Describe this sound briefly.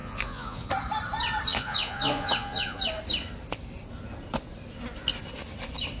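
Hands working through split jackfruit, giving scattered clicks and rustles of the sticky fibrous flesh.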